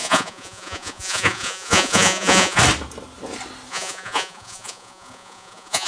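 Metal case and chassis of an HD DVD player being handled on a workbench: scattered knocks and metallic clatter, loudest in a cluster of clanks about halfway through, with a last knock near the end.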